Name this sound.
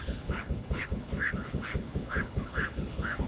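duck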